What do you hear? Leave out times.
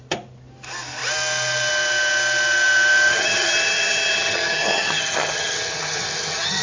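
Cordless drill with a No. 1 Phillips bit driving a small fine-thread, cutter-tip screw through a shower base's flange.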